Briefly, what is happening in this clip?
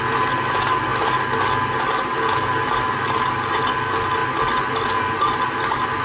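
Electric stand mixer running steadily, its beater creaming margarine, butter and sugar in a stainless steel bowl.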